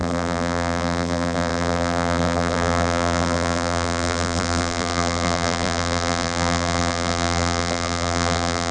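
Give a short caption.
Car engine idling steadily.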